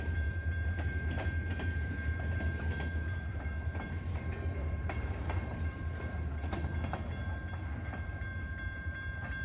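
Freight cars of a passing train rolling by at close range, a steady low rumble with wheels clicking over rail joints. Over it the grade-crossing signal's warning bell rings as a steady high tone.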